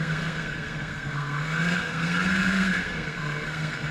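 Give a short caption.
1980 Arctic Cat Panther 440 fan-cooled two-stroke snowmobile engine under way, its pitch rising and falling in short throttle pulls.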